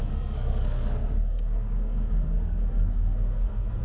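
Diesel engine of a fishing boat working close by, a steady low rumble as it pushes water to manoeuvre. Voices chatter in the first second or so.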